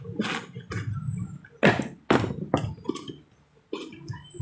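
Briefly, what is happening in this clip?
A few separate sharp knocks and clatters of hard coconut shells being handled and dropped.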